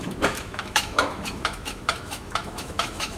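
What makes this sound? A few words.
hammering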